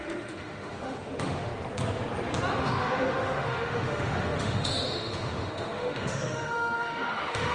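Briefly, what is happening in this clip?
Basketball game sounds in a large sports hall: the ball repeatedly bouncing and thudding on the hardwood court while players and spectators call out, all echoing in the hall.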